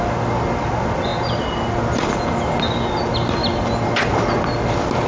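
A tennis rally: a tennis ball struck by rackets and bouncing on the hard court, heard as a few sharp pops. The loudest comes about two seconds in and another just before the end, with fainter ones between.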